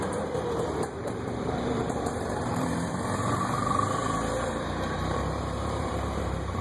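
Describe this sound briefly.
V-twin engine of a Morgan three-wheeler running steadily close by, with a low rumble.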